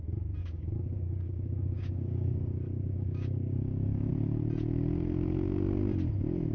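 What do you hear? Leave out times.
Motorcycle with a cheap aftermarket Purbalingga-made exhaust pulling under throttle. The exhaust has a choppy, helicopter-like beat.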